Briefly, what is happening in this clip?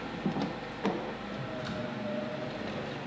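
Forklift engine running steadily.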